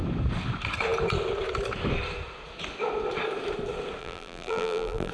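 Footsteps and gear rustle of a player moving across a gritty concrete floor, with handling rumble and a few sharp clicks early on. A short buzz comes three times, about every two seconds.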